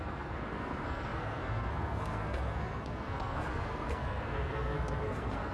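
City road traffic: cars driving past with a steady rumble and hiss, and a few light ticks from about one and a half seconds in.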